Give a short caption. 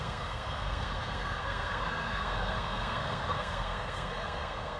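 Long electric-hauled freight train passing, trailers on flat wagons behind a Siemens Vectron locomotive: a steady rumble and clatter of wheels on rail with a faint ringing hum.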